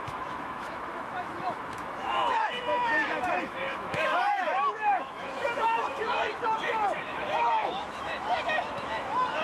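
Footballers shouting short calls to one another during play, over steady background noise.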